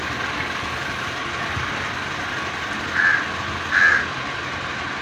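Indian ringneck parrot giving two short, harsh squawks a little under a second apart, over a steady background hiss.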